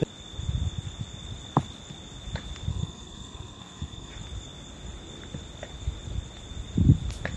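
Crickets trilling in one unbroken high note, with scattered faint clicks and low rumbling bumps that get louder near the end.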